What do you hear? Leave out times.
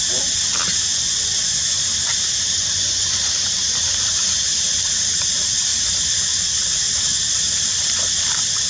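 Steady, high-pitched drone of insects in full chorus.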